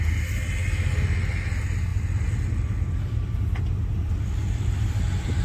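Pickup truck engine running steadily, a low rumble.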